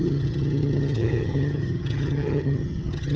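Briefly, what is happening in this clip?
Dirt bike engine being ridden, revving up and falling back over and over.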